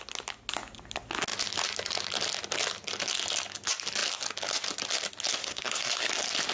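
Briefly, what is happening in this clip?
Plastic packaging crinkling and rustling as hands pull it open and off a squishy toy.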